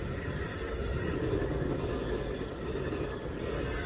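Amtrak passenger cars rolling past at speed, a steady rumble of wheels on the rails.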